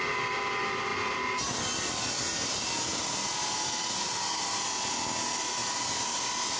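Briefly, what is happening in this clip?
Motorised wet-cutting circular bridge saw running with a steady whine as its blade cuts through tile.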